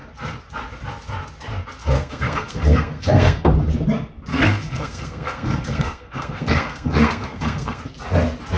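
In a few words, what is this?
dog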